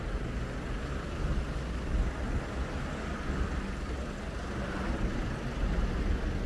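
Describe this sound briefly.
City street traffic: a steady roadway hum with the engines of cars, vans and trucks passing on the adjoining road, rising and falling as each one goes by.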